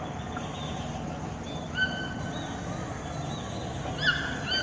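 Distant chorus of howler monkeys roaring, heard as a steady low, rough drone. A bird gives short clear whistled notes over it about two seconds in and twice near the end.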